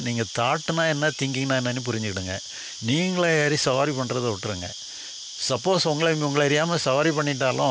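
A man talks into a microphone over a steady, high-pitched chorus of insects that carries on unbroken through his pauses.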